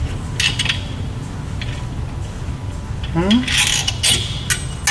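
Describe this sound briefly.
Small metal parts clinking and rattling in irregular short clusters as the clutch pack is unbolted and removed from an Audi R8's flywheel by hand.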